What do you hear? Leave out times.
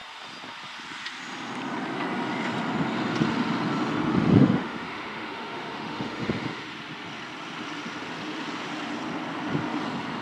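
Fendt 720 tractor's six-cylinder diesel engine running as it ploughs and turns on the headland.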